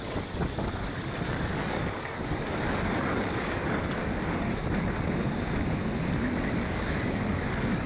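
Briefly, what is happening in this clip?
Steady wind noise on the microphone of a moving bicycle, mixed with the rolling noise of its tyres on a gravel track.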